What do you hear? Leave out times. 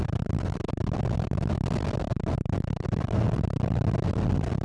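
Singapore city bus under way, heard from on board: a steady low drone of engine and road noise.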